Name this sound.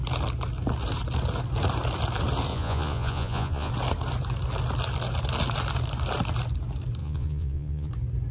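food wrapper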